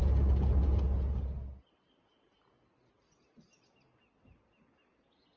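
Road and engine rumble heard from inside a moving vehicle, a steady low drone that cuts off abruptly about one and a half seconds in. It gives way to faint outdoor quiet with a thin high steady tone and a couple of soft small sounds.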